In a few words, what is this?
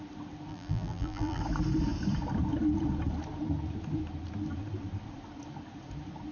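diver's bubbles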